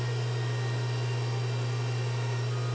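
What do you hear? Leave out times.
Work truck's engine running at a steady speed close by, a loud, even low hum that does not change.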